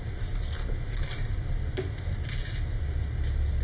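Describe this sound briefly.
Fingers peeling and rubbing the rubber-cemented paper pattern off a thin cardboard centering ring, in a few short rustling scrapes.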